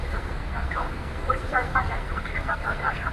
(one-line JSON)
{"title": "Dragon and Tiger Pagodas, Zuoying District - walking", "date": "2014-05-15 11:21:00", "description": "walking in the Dragon and Tiger Pagodas, Chinese tourists, Traffic Sound, The weather is very hot", "latitude": "22.68", "longitude": "120.29", "altitude": "9", "timezone": "Asia/Taipei"}